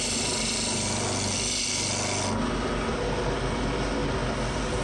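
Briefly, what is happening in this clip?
Wood lathe running with a steady motor hum while a hand turning chisel shaves the spinning wooden horn. The cutting noise changes character abruptly several times.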